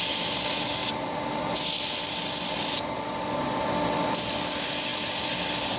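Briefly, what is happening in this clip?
Belt grinder sanding a knife's wooden handle block and steel guard: a steady motor-and-belt hum under a loud grinding hiss.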